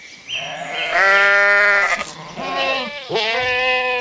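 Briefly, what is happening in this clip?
A run of animal calls.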